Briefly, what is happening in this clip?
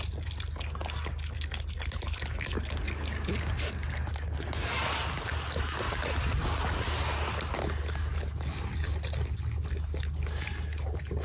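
Raccoons faintly chewing and crunching almonds.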